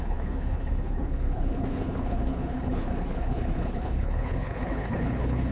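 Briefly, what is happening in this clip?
Scania DSC11 six-cylinder diesel and Voith D864 automatic gearbox of a Scania CN113 bus, heard from inside the cabin while driving. The engine note shifts up and down in steps several times, with a steady whine above it.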